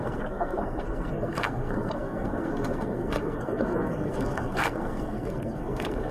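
Water lapping and sloshing steadily, with a few brief sharp splashes, the clearest about a second in and about four and a half seconds in.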